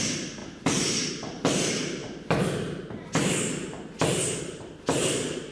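Punches landing on a hand-held focus mitt: seven sharp smacks a little under a second apart, each trailing off in the room's echo.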